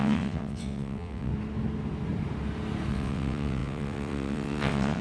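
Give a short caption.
Heavy demolition machinery's engine running steadily, with repeated sharp cracks and crashes of the building being broken apart.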